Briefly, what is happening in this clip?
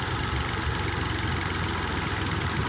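Al-Ghazi tractor's diesel engine running steadily under load, powering a mustard thresher whose drum and fans make a constant whirring rattle.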